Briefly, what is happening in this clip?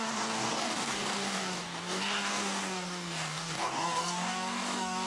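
Honda CRX's B20 VTEC four-cylinder race engine running at high revs, heard from inside the cabin.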